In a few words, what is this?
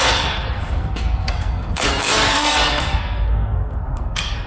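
power tool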